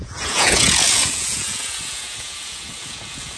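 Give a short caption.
Aerial helicopter firework.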